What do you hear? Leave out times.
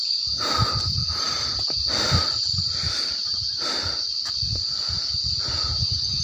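Crickets trilling steadily at a high pitch.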